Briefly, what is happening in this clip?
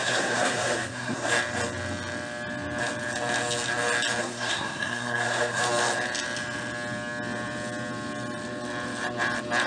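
Corded electric pet clippers buzzing steadily as they shave through a small dog's matted, knotted coat.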